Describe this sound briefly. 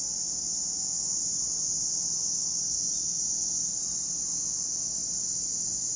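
Steady, high-pitched chorus of cicadas droning without a break.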